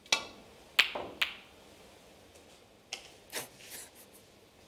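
Snooker balls being struck: the cue hitting the cue ball and the resin balls clicking against each other and the cushions. Three sharp clicks come in the first second and a half, the loudest about a second in, then a few fainter knocks around three to four seconds in.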